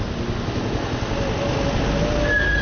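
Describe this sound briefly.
Motorcycle engine running at idle with a steady low rumble.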